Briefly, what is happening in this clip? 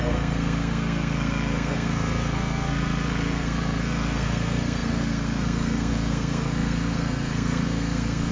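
Pressure washer's small engine running steadily at a constant speed.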